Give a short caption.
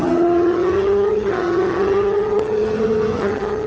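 Yamaha R6's inline-four engine at hard throttle.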